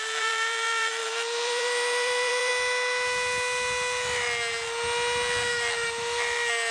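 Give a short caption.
Dremel rotary tool spinning an EZ Thread 60-degree diamond-coated burr along the threads of an oil plug, cleaning up threads that were battered and rolled over.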